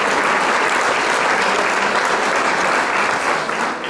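Applause from a group of people clapping, steady throughout, then cut off abruptly just before the end.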